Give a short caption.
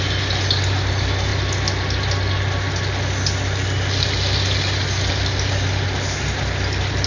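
Vegetable fritter batter deep-frying in a wok of hot oil: a steady sizzle that surges several times as further spoonfuls of batter are dropped in, over a steady low hum.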